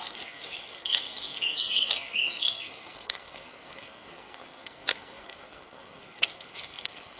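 Small side twigs snapping off a green-wood branch as they are stripped by hand from underneath: several sharp cracks a second or so apart, with a bird chirping briefly about half a second in.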